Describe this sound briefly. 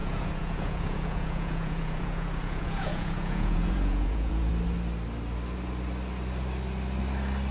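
Diesel dump trucks idling.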